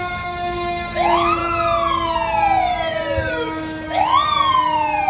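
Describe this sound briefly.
Fire apparatus sirens on turnout: one siren tone winds slowly down throughout.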